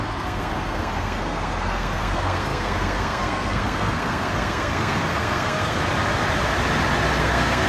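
Highway coach driving slowly toward the listener, its engine running and growing gradually louder as it approaches.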